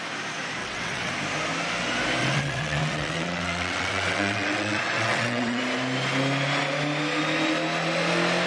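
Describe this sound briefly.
Honda Civic Si's 2.4-litre four-cylinder engine making a full-throttle dyno pull on a chassis dyno.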